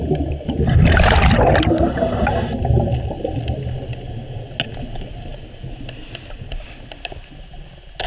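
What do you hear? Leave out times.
Underwater sound through a submerged camera.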